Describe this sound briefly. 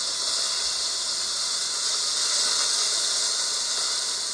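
Steady hiss of cooking on the stovetop, strongest in the treble and swelling and easing slowly, with a few faint clicks.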